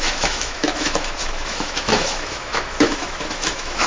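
Packaging being handled inside a cardboard box: irregular rustling and small knocks as boxed parts and paper are lifted out.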